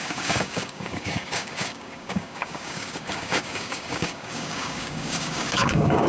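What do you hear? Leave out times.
Laces being pulled and tightened through the metal hooks of Sorel Caribou snow boots: soft scrapes and light ticks.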